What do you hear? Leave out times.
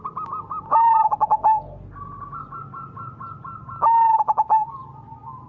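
Zebra dove (perkutut) cooing.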